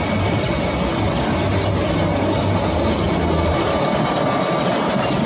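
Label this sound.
jet engine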